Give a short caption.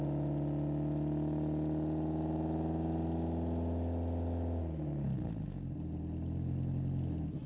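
Exhaust of a 1996 Toyota Corona Exsior through a loud aftermarket muffler. The engine idles.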